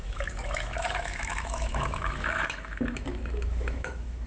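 Iced tea poured from a stainless steel cocktail shaker into a tall glass of ice, splashing as it fills the glass.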